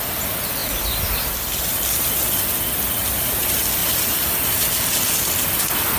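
Steady outdoor background hiss, with a few faint high chirps about half a second in and a single short click about five and a half seconds in.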